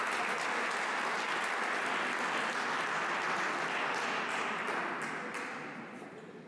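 Audience applauding: a dense patter of many hands clapping, which comes in quickly and fades away over the last couple of seconds.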